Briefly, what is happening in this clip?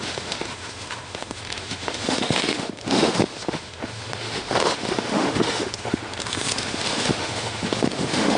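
Wild turkey call.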